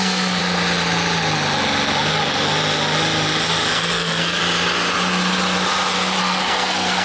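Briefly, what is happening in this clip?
Turbocharged diesel engine of a John Deere 466 hot farm pulling tractor running at full throttle under load while dragging the weight sled, with a high turbo whine over the engine note.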